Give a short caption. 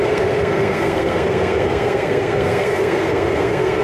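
Inside a Kawasaki R142A subway car running at speed: a steady rumble of wheels on track with a droning hum.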